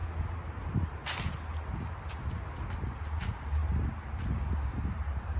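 Handling and wind noise from a phone carried on a walk: a steady low rumble with irregular soft thumps and rustles, and one brief sharp rustle about a second in.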